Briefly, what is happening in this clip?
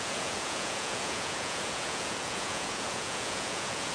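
Waterfall on a large river.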